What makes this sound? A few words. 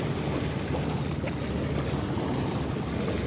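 ambient noise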